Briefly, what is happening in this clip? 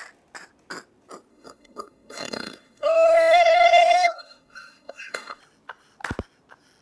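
A man laughing helplessly in short, breathy bursts.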